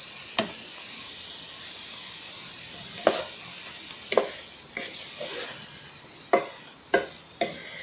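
Broccoli sizzling in a nonstick pan with a faint steady hiss while a wooden spoon stirs it, scraping and knocking against the pan about seven times.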